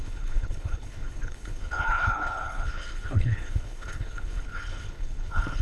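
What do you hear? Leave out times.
Low rumbling wind and movement noise on a helmet camera's microphone, with faint, indistinct voices.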